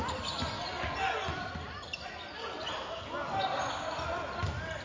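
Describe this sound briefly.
Live high school basketball game in a gym: a basketball bouncing on the hardwood floor as it is dribbled, with a hubbub of players' and spectators' voices echoing in the hall.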